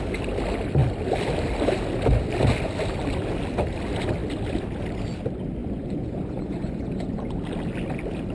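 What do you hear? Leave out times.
Kayak moving down a shallow creek riffle: water rushing and splashing around the hull, with scattered knocks and splashes.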